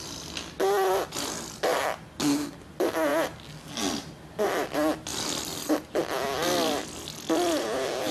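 Imitation fart noises made in a string of bursts, some short and some drawn out with a wavering pitch, by two people taking turns.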